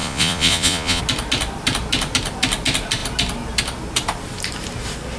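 Computer keys being typed: a faint run of quick, irregular key clicks that thins out about four and a half seconds in.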